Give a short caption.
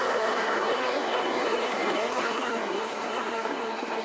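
Crawler dozer running while building a water bar.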